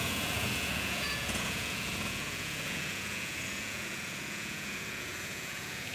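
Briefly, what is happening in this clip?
Road traffic on a wet highway.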